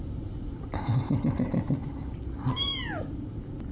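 A grey tabby kitten meows once about three seconds in, a short call that rises and then falls in pitch. Just before it, about a second in, comes a short run of six or so low pulses, the loudest sound here.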